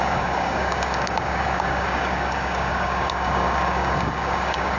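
Steady hum of a running vehicle engine, with about five sharp clicks scattered through it.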